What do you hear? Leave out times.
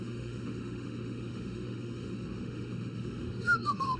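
Steady rumble of a moving double-deck commuter train heard from inside the passenger carriage.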